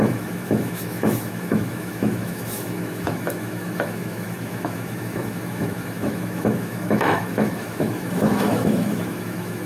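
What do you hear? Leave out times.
Hands pressing and rolling out a piece of cold porcelain clay on a hard tabletop with a white roller.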